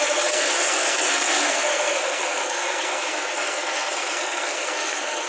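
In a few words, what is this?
car engine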